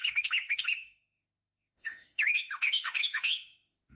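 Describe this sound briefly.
Yellow-vented bulbul (trucukan) singing.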